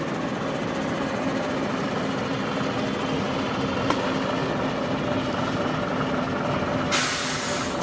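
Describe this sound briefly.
Diesel double-decker buses, among them an MCW Metrobus, running and manoeuvring at low speed.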